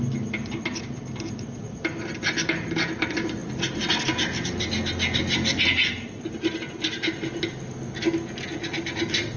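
Hand scraping of red powder coating off a car engine valve cover: repeated, irregular rasping strokes of a tool against the coated metal, loudest about five and a half seconds in.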